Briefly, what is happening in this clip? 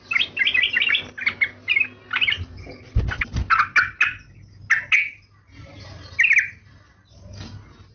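Yellow-vented bulbul singing vigorously.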